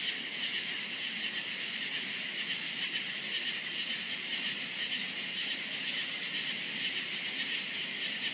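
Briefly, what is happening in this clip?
Crickets chirping in a steady chorus of even, pulsing chirps, with a higher insect buzz that comes and goes.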